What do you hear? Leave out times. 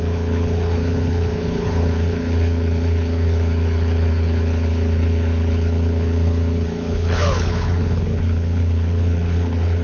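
Onboard sound of an RC boat's motor running at a steady pitch.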